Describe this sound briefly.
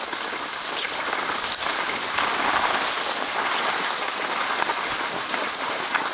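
Skis sliding over packed snow: a steady hiss with small scrapes and ticks.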